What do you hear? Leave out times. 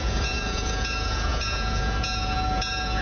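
Small switcher locomotive (USA 7751) running past pulling a caboose and an open passenger car, its engine droning steadily over rolling wheels.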